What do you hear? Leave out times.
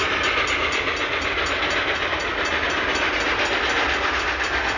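Reading & Northern No. 425, a 4-6-2 Pacific steam locomotive, approaching under steam and growing steadily louder as it nears.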